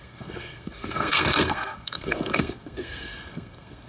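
Handling noise from a plastic quart bottle of automatic transmission fluid being picked up: a short cluster of knocks and scrapes about a second in, then a few lighter clicks.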